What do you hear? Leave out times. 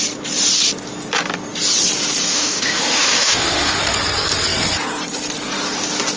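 Acrylic sheets being worked by hand: scattered sharp taps and clicks, with stretches of hissing scraping and sliding as a tool and sheets rub over the plastic.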